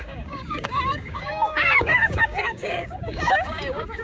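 Several people's voices talking over one another, with no clear words, over a low steady rumble. A single sharp click sounds about a second in.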